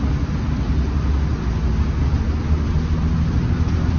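Bus engine and tyre noise on a wet road heard from inside the driver's cab while driving: a steady low rumble with a hiss above it.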